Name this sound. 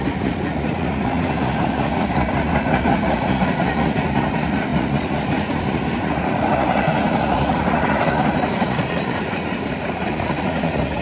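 freight train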